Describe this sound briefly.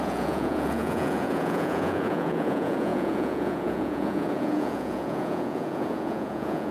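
WS65 skid steer loader's engine running as the machine drives about.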